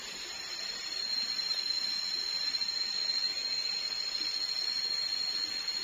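Forest insects droning: a steady, high whistle-like tone over a hiss that swells about a second in and then holds.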